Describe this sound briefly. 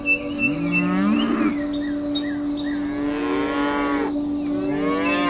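Cattle mooing: four long, drawn-out moos that rise and fall in pitch. Under them runs a steady low hum, with short high chirps repeating.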